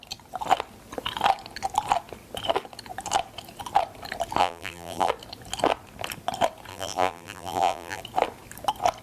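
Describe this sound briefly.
Close-miked chewing of raw sliced spoon worm (gaebul): a steady run of short, crunchy chews.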